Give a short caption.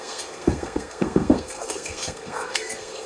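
Young kittens, about three weeks old, mewing a few times over a steady low hum.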